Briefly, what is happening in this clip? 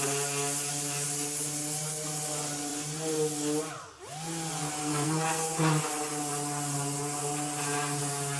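Random orbital sander running steadily while sanding a 3D-printed ABS body panel flat.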